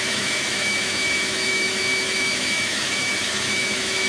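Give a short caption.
Tornado ACS vacuum blasting unit running on a blasting cabinet: a loud, steady rush of suction air and abrasive granulate circulating through the closed cabinet, with a faint flickering whistle on top.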